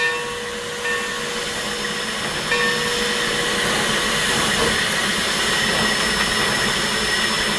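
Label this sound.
steam locomotive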